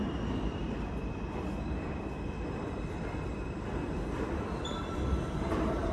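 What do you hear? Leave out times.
Subway train pulling out along the platform.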